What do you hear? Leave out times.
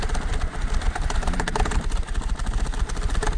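Hand-cranked homemade mutoscope running.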